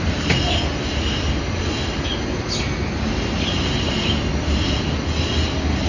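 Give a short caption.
Pioneer VZ-200 component system playing audio during a sound test after repair.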